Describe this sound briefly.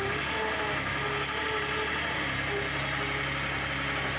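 Skid-steer loader's engine running loud and steady under load as the loader lifts and tips its bucket of dirt, its pitch shifting slightly now and then.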